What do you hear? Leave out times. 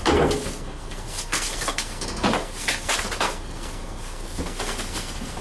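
Meat cleaver chopping cooked barbecue meat on a cutting board.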